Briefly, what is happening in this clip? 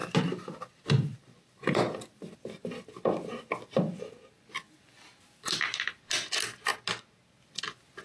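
Irregular clicks, taps and small clatters of a screwdriver and mounting hardware as a fishfinder transducer mount is fastened to the underside of a kayak hull.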